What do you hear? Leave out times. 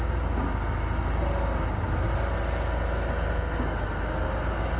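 Diesel engines of a small crawler bulldozer and a loaded dump truck running steadily, the engine note shifting a few times as the machines work.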